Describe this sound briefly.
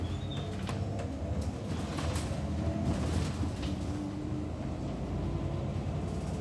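Inside a city bus on the move: a steady drivetrain hum and road rumble.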